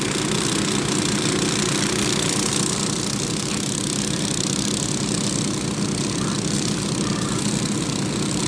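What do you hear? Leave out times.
Small petrol-engine portable water pumps running steadily at a constant speed, pumping floodwater out through lay-flat hoses.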